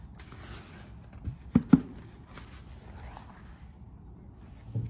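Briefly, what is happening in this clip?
Sample sheet of PU-coated 600D polyester tent fabric rustling and crinkling as it is handled and flexed.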